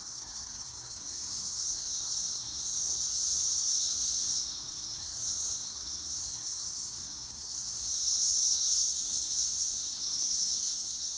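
Chorus of Brood X periodical cicadas (magicicadas) singing in the trees: a continuous high buzzing drone that swells and fades in slow waves, over a low rumble.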